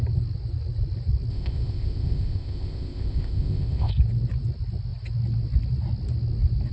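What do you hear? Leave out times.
Crickets chirping steadily in the background, over a low rumble that is the loudest sound.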